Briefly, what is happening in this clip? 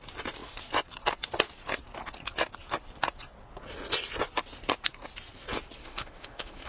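Close-miked eating sounds: wet chewing, biting and lip smacking on soft, fatty braised meat, with many sharp clicks and smacks following each other quickly.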